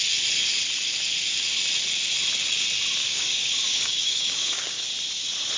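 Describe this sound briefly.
Loud, steady, high-pitched buzzing chorus of cicadas, with a few faint snaps and rustles of undergrowth.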